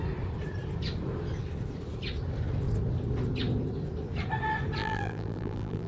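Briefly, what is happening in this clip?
Mechanical pencil lead on drawing paper in short strokes and ticks, over a steady low rumble.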